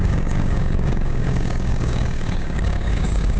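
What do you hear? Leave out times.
A car driving along a city road: steady engine hum and road noise.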